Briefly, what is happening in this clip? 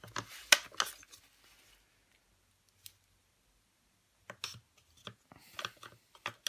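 Quick, irregular clicking and tapping of a screwdriver working small Torx screws out of a Dyson DC41's plastic cyclone housing.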